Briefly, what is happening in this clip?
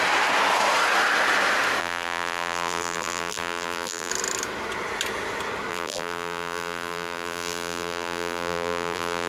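Car on the move, heard from inside the cabin.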